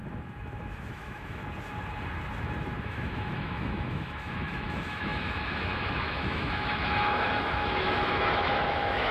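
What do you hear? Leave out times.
Airbus A350-900's two Rolls-Royce Trent XWB turbofans at take-off thrust during the take-off roll, with a fan whine over the jet noise.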